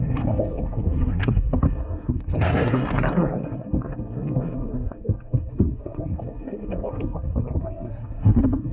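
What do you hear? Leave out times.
A scuba diver breathing underwater.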